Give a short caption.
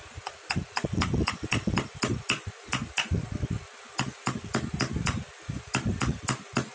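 Wood-carving chisel working a wooden carving.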